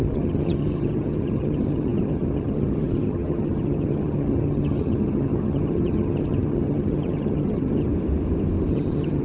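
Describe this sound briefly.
Steady low roar of distant sea surf under scattered short, high flight calls of small migrating songbirds such as chaffinches, greenfinches, white wagtails and meadow pipits.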